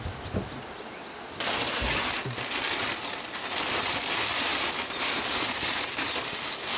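A small bird gives a quick series of short, high chirps, about four a second. About one and a half seconds in, a loud, crackling rustle starts suddenly and takes over.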